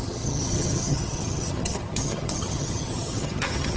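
Steady room hiss with a brief low thump about a second in, then four sharp clicks in the second half, the last the loudest.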